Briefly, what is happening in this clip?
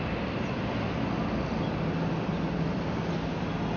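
Steady outdoor city background hum of distant traffic and machinery.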